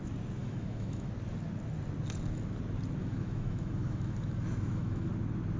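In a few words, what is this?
boat engine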